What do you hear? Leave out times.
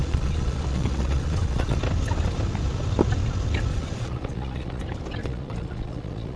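Sped-up sound of a wooden tool digging and scraping into a block of clay on a banding wheel: a low rumble with a few sharp knocks.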